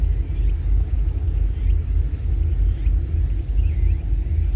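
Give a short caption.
Wind buffeting the microphone as a steady low rumble.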